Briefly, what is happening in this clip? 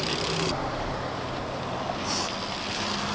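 BMX bike tyres rolling and scuffing on a gravelly dirt path during a trick attempt.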